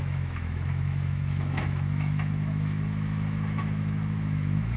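Engine of a tube-frame rock-crawler buggy running at low revs as it crawls over boulders, the pitch stepping up about two seconds in and falling back near the end. A single sharp knock about two seconds in.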